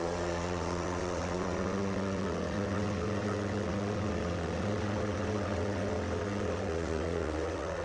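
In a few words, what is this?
paramotor engine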